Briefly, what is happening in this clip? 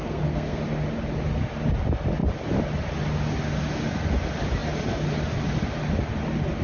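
Sightseeing tour boat's engine droning steadily, with water rushing past the hull and wind buffeting the microphone in gusts.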